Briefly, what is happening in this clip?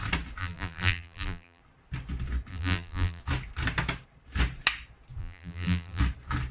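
A knife cutting kernels off an upright corn cob onto a plate: a fast run of crisp scraping cuts and clicks.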